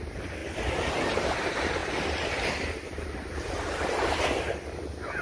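Small sea waves washing onto a sandy beach, swelling and easing every second or two, with wind rumbling on the microphone.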